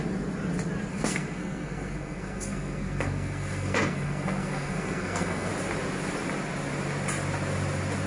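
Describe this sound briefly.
Steady low hum and rumble inside a passenger train carriage.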